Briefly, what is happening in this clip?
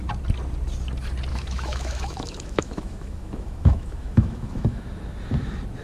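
A long pole is pushed down into the water beside an inflatable boat to sound the depth.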